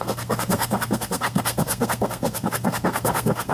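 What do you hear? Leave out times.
A Deluxe 7's Playbook scratch-off lottery ticket being scratched in quick strokes, in several bouts with short pauses between. A steady low hum sits underneath.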